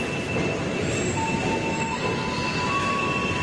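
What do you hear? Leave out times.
Container freight train rolling past: a steady rumble of wheels on rail.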